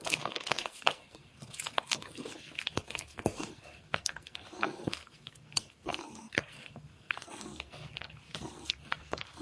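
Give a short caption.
Tabby cat suckling on a person's bare forearm: a fast, uneven run of soft wet sucking clicks and smacks. It is the nursing behaviour of a kitten at the teat, kept up by an adult cat as comfort suckling.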